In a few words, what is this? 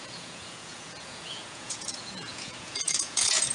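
air chuck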